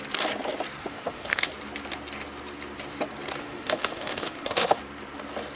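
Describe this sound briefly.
Plastic LEGO bricks clicking and rattling in irregular clusters as a hand-built LEGO garbage truck model is handled and moved, over a steady low hum.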